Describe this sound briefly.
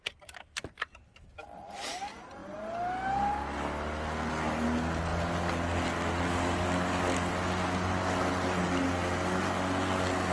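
Greenworks Pro 80V battery lawn mower's electric motor and blade: after a few clicks.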